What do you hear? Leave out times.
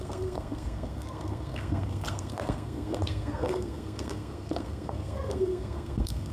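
Close-up eating sounds of two people eating rice and chicken curry with their hands: chewing and mouth smacks, with scattered sharp clicks of fingers and food on steel plates.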